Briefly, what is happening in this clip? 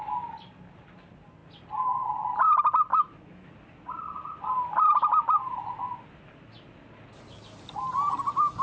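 Zebra dove (perkutut) cooing.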